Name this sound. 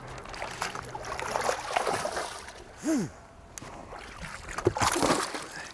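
fish splashing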